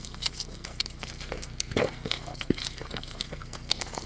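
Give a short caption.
Red deer moving about in a muddy wallow: mud squelching and sloshing under their hooves, with many scattered clicks, crunches and knocks.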